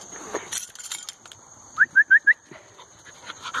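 Four quick, high, rising whistled chirps made by the handler about two seconds in: a recall cue calling the dog back to her.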